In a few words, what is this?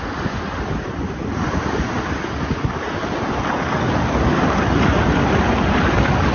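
wind and water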